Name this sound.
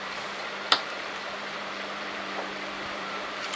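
sewing machine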